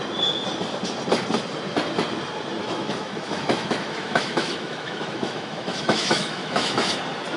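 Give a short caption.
Freight train of container and trailer wagons rolling past: a steady rumble of steel wheels on rail, broken by sharp clacks in groups as the wheelsets cross rail joints.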